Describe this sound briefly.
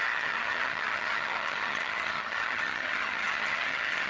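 Hornby OO gauge model train running steadily past: the coaches' wheels rolling on the track with scattered light clicks, along with the locomotive's sound decoder playing recorded 'Lord Nelson' steam sound through its small onboard speaker.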